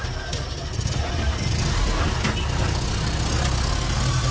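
Motorcycle engine of a tricycle running as it rides along a road, heard from inside the sidecar, with a steady low rumble and road noise that grows a little louder about one and a half seconds in.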